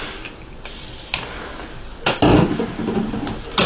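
Handling noise from a makeup brush and eyeshadow palette: a few scattered light clicks and taps, the loudest a small knock about halfway through.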